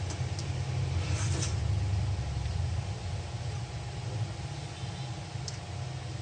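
A steady low rumble throughout, with brief wet mouth sounds of someone eating soft durian flesh by hand. The clearest comes about one and a half seconds in, and a few small clicks come near the start and near the end.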